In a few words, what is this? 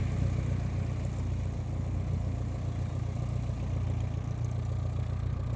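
aircraft engine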